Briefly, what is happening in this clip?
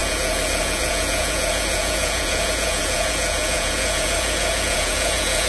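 Belt grinder running steadily with a 120-grit belt, a constant motor and belt hum and hiss.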